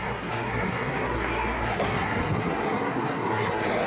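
Steady outdoor background noise, a low hum under an even hiss, with a couple of faint knocks about two seconds in and again shortly after.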